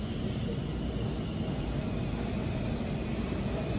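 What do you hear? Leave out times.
Interior of a Breda 2000-series Metrorail car pulling out of an underground station and running into the tunnel: a steady low rumble.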